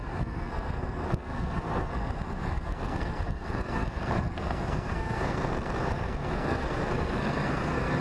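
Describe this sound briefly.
Motorcycle engine running steadily under way, mixed with wind rushing over the microphone.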